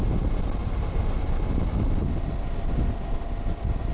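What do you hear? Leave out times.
Suzuki V-Strom V-twin motorcycle under way, its engine droning steadily beneath heavy wind rumble on the rider's microphone.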